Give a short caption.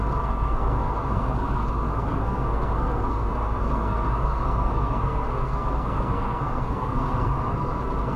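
A car being driven at city speed, heard from inside the cabin: a steady low rumble of engine and tyre noise.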